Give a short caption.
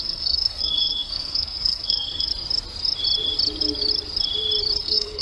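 Night-time insect ambience: crickets chirping in a rapid, steady pulse.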